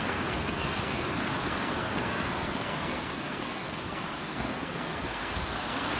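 Sea surf breaking and washing against a rocky shore, a steady rush of water, with wind buffeting the microphone.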